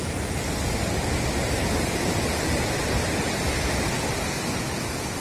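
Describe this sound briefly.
Wind buffeting the microphone in an uneven low rumble, over a steady rush of surf breaking on the shore below.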